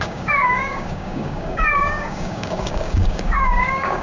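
A cat meowing three times, about a second and a half apart: recorded meows played back from a video.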